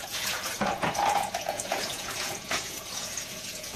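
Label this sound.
running water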